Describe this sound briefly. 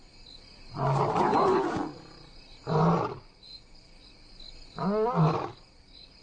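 Male lion roaring.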